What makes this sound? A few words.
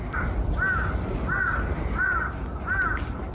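crow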